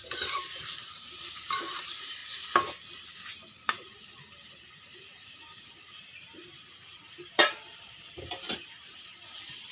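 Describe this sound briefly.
Pork pieces sizzling in a steel wok while a metal spoon scrapes and clinks against the pan as they are stirred.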